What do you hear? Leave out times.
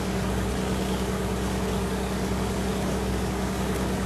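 1960 Allis-Chalmers D14's four-cylinder gas engine running steadily at low speed.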